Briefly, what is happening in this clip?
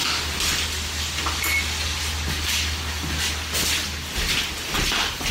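Oven door and rack being handled.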